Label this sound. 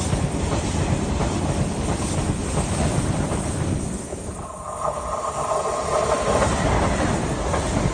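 train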